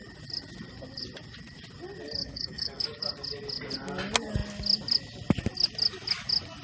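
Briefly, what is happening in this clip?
Crickets chirping.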